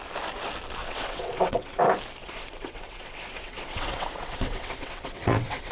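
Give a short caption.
Clear plastic bag crinkling and rustling as it is handled around a coffee grinder being lifted out of foam packing.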